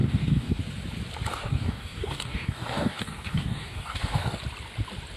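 Water splashing and churning as a man wades through a shallow stream. It is loudest at the start and goes on more unevenly afterwards.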